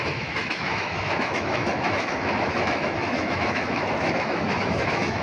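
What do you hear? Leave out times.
Millat Express passenger train running at speed, heard from inside a coach: a steady rush of wheels on track with scattered clicks of the wheels over the rails.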